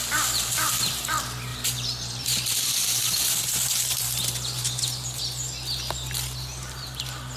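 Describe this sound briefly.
Forest birds calling and singing: many short high chirps throughout, and several runs of quick repeated calls at a lower pitch.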